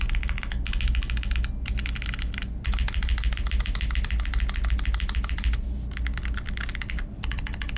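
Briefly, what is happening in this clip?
Typing on a jris65 65% mechanical keyboard with Cherry MX Black linear switches, a polycarbonate plate and GMK Retro Muted keycaps: a dense clatter of keypresses in runs with short pauses.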